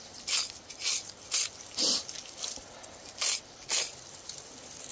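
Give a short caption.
Knife cutting and hide tearing as a black bear is skinned: a string of short, sharp, irregularly spaced slicing and ripping sounds.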